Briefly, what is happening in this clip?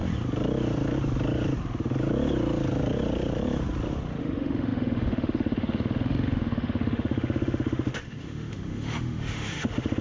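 Enduro dirt bike engine, heard close from the rider's helmet camera, revving up and down as the bike rides a rough trail.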